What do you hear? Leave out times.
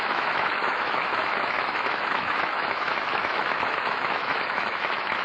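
Studio audience applauding.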